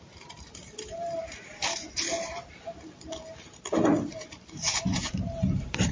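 Small scissors snipping through a paper template and glitter foam sheet: a few faint, scattered cuts, with soft rustling as the sheet is handled near the end.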